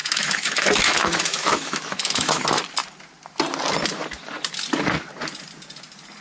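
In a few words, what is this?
mountain bike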